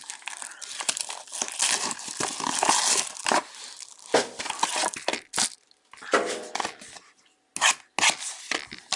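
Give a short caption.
Trading-card box and its foil-wrapped packs being torn open by hand: irregular tearing and crinkling of wrapper and cardboard, with a few short pauses.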